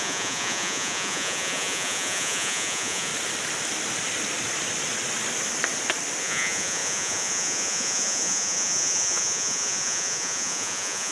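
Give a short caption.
A rocky mountain stream rushing over boulders.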